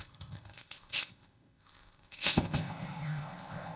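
Two Beyblade Burst spinning tops whirring in a plastic stadium and clashing with sharp clicks: one hit about a second in, then two louder ones in quick succession about two and a half seconds in.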